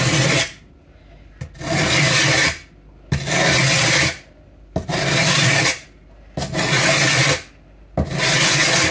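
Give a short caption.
Billhook knife blade pushed across a 600-grit sharpening stone in repeated strokes.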